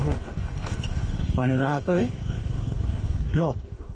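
Motor scooter riding slowly over a rough dirt road, its engine and the ride giving a steady low rumble, with a voice speaking briefly near the start and again around the middle.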